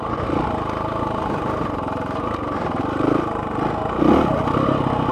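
Dirt bike engine running steadily while the bike rides across bare rock.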